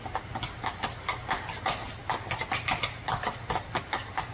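A metal spoon knocking and scraping against a ceramic bowl while stirring blueberries into thick cream cheese: quick rhythmic clicks, about four a second.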